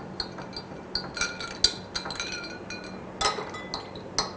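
A metal spoon stirring ice cubes and water in tall drinking glasses, clinking against the glass and the ice in a run of light taps, each with a short glassy ring. A louder cluster of clinks comes about three and a half seconds in.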